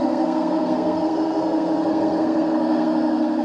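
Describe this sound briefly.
Motors of a model turntable-ladder fire truck running continuously, a machine whine whose pitch shifts several times as the ladder's movements change.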